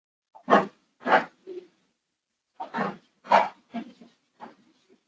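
A dog barking over the call audio: two runs of short barks about half a second apart, the loudest near the start.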